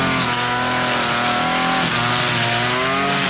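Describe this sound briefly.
Hitachi gas string trimmer's engine running at high speed, its pitch rising and falling as the throttle is worked while cutting grass.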